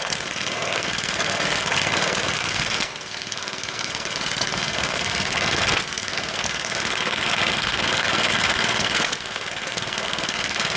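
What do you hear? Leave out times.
Small vintage stationary engines running, one belt-driving a corn mill, under a dense steady hiss.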